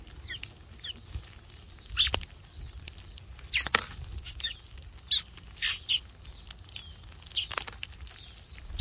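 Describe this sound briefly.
A feeding flock of red-billed queleas chirps in short, rapid, high calls.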